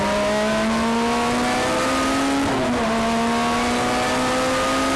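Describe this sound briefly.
Lotus Elise race car's four-cylinder engine at racing speed, heard from inside the cockpit. Its pitch climbs slowly in each gear and drops sharply at each gearchange, with a couple of deeper falls and recoveries as the car slows and picks up again.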